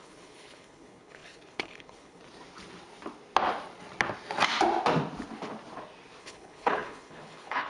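Hockey stick and puck knocking on a hardwood floor: a single tap about one and a half seconds in, a burst of loud clacks and clatters from about three and a half to five seconds in, and a few more knocks near the end.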